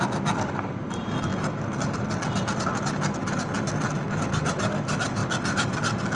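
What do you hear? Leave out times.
A few sharp knocks.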